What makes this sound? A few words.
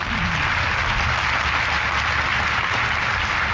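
audience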